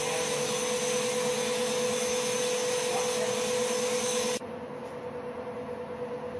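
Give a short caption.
Gear-cutting machine running steadily while cutting teeth into aluminium gear blanks: a constant whine over an even mechanical hiss and hum.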